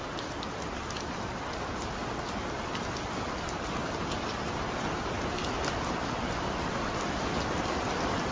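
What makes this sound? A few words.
rain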